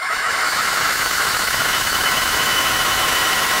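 A boy's roar into a microphone, blown out into extremely loud, harsh distortion; it starts suddenly and is held steady without a break.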